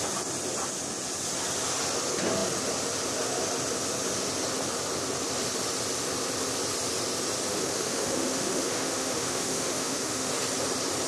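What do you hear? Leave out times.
Steady hiss of water spraying over a diesel locomotive being washed down, over a steady mechanical hum.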